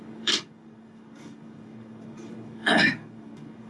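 A man clears his throat once, briefly, about three seconds in. A faint sharp click comes half a second in, over a steady low electrical hum.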